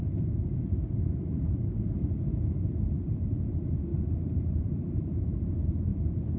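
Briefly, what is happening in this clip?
Cabin noise inside a Boeing 737-800: a steady, unbroken low rumble from its CFM56 engines and the airflow around the fuselage.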